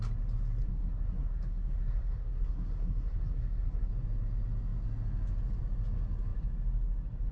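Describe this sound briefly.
Box truck under way on the road: a steady low rumble of engine and road noise.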